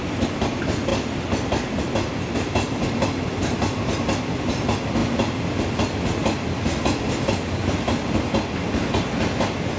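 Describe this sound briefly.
Iwate Kaihatsu Railway freight train of Hoki 100 hopper wagons hauled by a DD56 diesel locomotive, passing close by with a steady rumble and a rhythmic clickety-clack of wheels over rail joints.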